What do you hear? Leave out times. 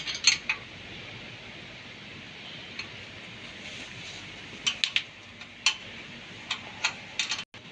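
Steel spanner clinking against hex bolt heads and a steel bracket while a bolt is worked by hand: short sharp metallic clicks in small clusters, several times, over a steady background hiss.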